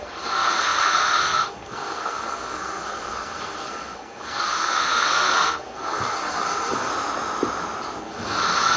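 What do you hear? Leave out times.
A sleeping person snoring.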